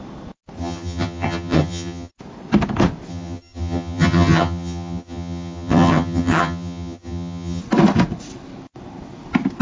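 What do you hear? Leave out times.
Household items being set down and arranged in a kitchen sink cabinet: clear plastic organizer bins and spray bottles knock and clack against each other and the cabinet floor.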